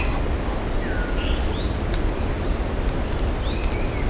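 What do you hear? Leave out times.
Forest insects keeping up a steady, high-pitched drone.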